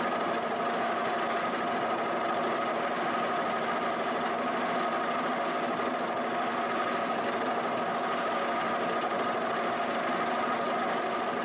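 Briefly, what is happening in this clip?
Giddings & Lewis horizontal mill taking a milling cut across the bottom of a cast-iron shaper body: a steady machine drone with a constant knocking from the interrupted cut of the cutter.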